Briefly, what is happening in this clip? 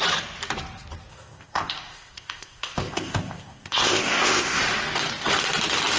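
Cordless DeWalt 20V XR impact wrench hammering on a driveshaft U-joint bolt through a 12 mm 12-point swivel socket. It runs in two bursts.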